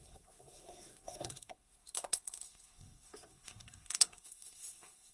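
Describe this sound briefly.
Hands handling a homemade steel clamp and metal pipe fittings: scattered light clicks, taps and scrapes of metal parts.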